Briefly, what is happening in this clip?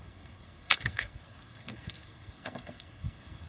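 A large knife cutting and paring a fresh bamboo shoot: a series of short, crisp cuts at irregular intervals.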